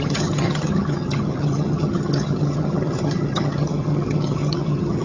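A small boat engine running steadily at low revs, with a few faint clicks.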